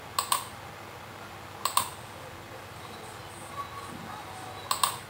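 Computer mouse button clicking three times, each click a quick pair of ticks from press and release, over near silence.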